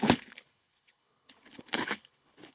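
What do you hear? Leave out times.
A cardboard shipping box being opened by hand: packing tape tearing and cardboard rustling in irregular short bursts with pauses.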